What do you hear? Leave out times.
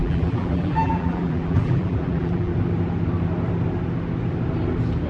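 Supermarket background noise: a steady low hum with faint voices of other shoppers.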